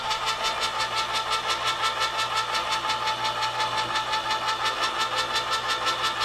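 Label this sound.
can opener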